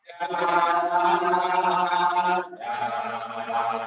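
Male voices chanting a Javanese Buddhist prayer in long drawn-out notes, heard over a video call. There is a brief break just after the start, then one long held note, then a lower one that carries on past the end.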